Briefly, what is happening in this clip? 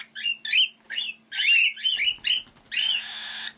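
Cockatiel chicks giving high, rasping begging calls in a dense, fast stream.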